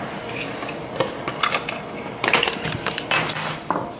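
A few light clicks and knocks, then a short clink with a brief high ring about three and a half seconds in: a metal utensil knocking against kitchenware.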